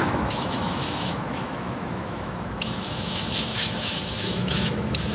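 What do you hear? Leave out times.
Pressure washer spray hitting a foam-covered 1/5-scale gas RC truck and the floor around it, in loud hissing bursts.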